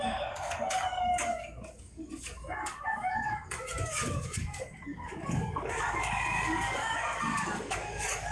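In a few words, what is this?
bird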